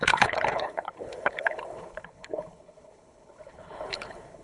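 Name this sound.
water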